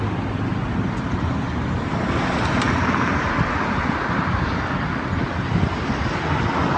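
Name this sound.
traffic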